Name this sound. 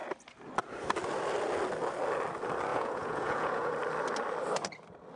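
skateboard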